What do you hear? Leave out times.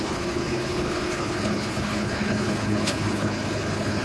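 Steady machine hum.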